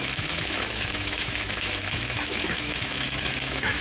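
Thin potato slices sizzling in a frying pan: a steady hiss with many small scattered pops.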